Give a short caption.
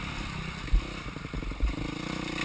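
Off-road dirt bike engine revving up and down as it is ridden over rough ground, with clattering and several sharp knocks from the bike jolting over bumps.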